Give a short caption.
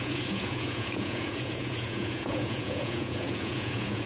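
Spiced masala paste frying in oil in a pan, a steady sizzle.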